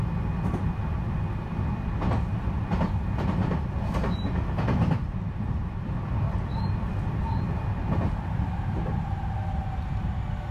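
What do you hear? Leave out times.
JR West 223 series 3000 subseries electric train with a Hitachi third-generation IGBT inverter running, heard from aboard: a steady rumble of wheels on rail with scattered clicks over rail joints.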